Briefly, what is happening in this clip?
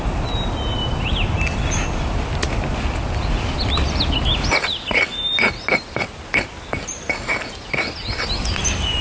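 Woodland ambience with small birds chirping and a low rumble.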